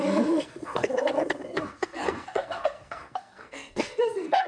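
An excited dog vocalizing in a string of grunting, whining sounds, with short up-and-down yowls at the start and again near the end. This is a dog's eager reaction to being offered a treat (popcorn).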